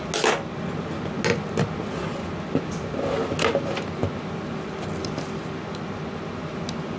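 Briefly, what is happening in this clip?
Scattered clicks and knocks of small metal screws, a screwdriver and a metal-and-spring RC shock absorber being handled against a hard 3D-printed plastic pedal.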